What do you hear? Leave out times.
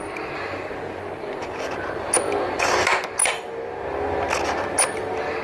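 Plastic clicker lever of a View-Master 3D Classic toy camera viewer being pressed again and again, each press giving a sharp double click and advancing to the next 3D picture.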